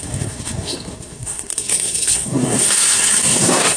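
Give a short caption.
Biscuits being crumbled by hand over a crinkling plastic wrapper, with pieces dropping onto floor tiles.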